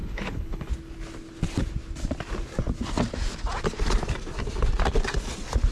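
Irregular knocks, taps and rustling, as of things being handled or moved about, over a faint steady hum.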